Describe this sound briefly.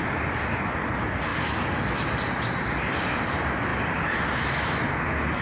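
Steady outdoor background noise with a few short bird calls.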